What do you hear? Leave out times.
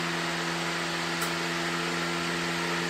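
A steady machine hum with several held tones over an even hiss, unchanging throughout.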